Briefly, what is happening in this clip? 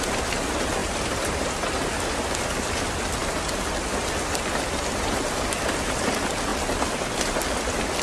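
Steady heavy rain hissing, with fine scattered drop ticks.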